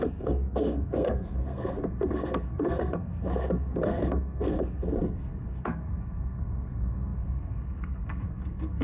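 Plastic and metal clicks of a MIG wire spool being fitted onto the spool holder of a Migatronic RallyMig 161 welder and its retaining knob turned: a quick run of clicks, about three a second, for over five seconds, then a single click and a few faint ones near the end, over a low steady hum.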